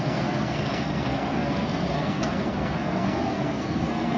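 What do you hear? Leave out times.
A pack of late model stock cars' V8 engines running steadily at low caution pace.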